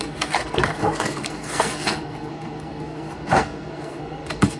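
Cardboard collection box and clear plastic insert tray being opened and handled: a string of small clicks and rustles, a short scrape about two seconds in, then one sharp click about three and a half seconds in, the loudest sound, and another click near the end.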